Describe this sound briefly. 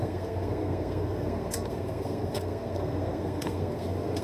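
A steady low mechanical hum and rumble.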